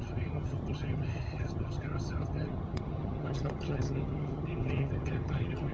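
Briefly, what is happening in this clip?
Steady deep road and engine rumble inside a car cruising at motorway speed, with faint talk from the car radio underneath.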